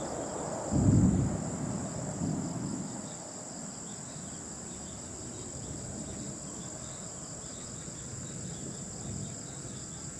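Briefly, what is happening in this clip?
Night insects, crickets among them, keep up a steady high-pitched chirring.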